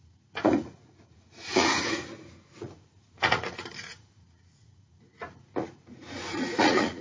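Flat wooden panels being handled and fitted into a wooden box-shaped model: a few sharp wood-on-wood knocks and several scraping rubs as pieces slide against each other.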